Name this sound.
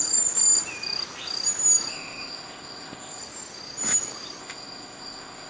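insect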